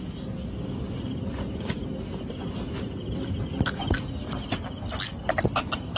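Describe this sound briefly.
Insects shrilling steadily in the background in one unbroken high tone. Over it come irregular sharp clicks and knocks as a freshly caught wallago catfish is unhooked and handled on the grass.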